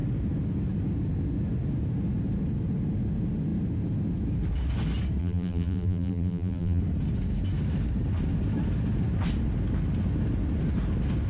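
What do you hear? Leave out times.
Airbus A319 cabin noise through touchdown and rollout: a steady, loud, low rumble of engines, airflow and runway.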